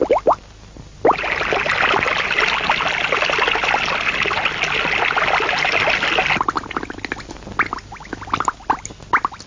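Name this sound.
water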